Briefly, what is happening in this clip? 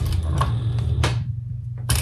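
Sewing machine stitching.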